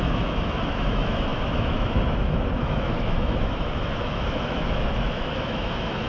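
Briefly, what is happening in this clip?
Sea surf washing on the shore, with wind buffeting the microphone in irregular gusts.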